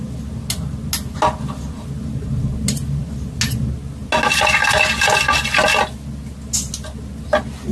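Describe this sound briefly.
Metal spoon clinking and scraping in a plastic container of dressing and against small dishes while chillies are spooned out: scattered light clicks.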